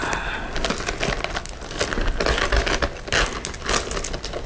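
A handbag's metal chain strap being handled, its links clicking and rattling in many short, irregular ticks, with crinkling of paper packing.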